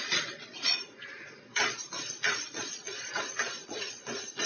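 A few sharp metal clinks, then from about two seconds in a metal spoon stirring and scraping split moong dal around a metal kadai in quick, repeated strokes as the dal is lightly dry-roasted.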